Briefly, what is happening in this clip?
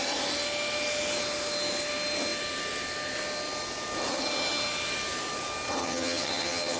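Eureka 71B Easy Clean corded handheld vacuum (about 600 W) switched on, its motor spinning up to a steady high whine, with repeated rustling surges as it is stroked over a mattress sucking up wood shavings.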